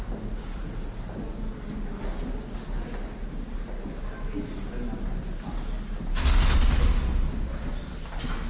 schritte und gespräche zur vernissage von studentenarbeiten auf der altitude 08 der Kunsthochschule für Medien (KHM)
soundmap nrw: social ambiences/ listen to the people - in & outdoor nearfield recordings
17 July 2008, 14:00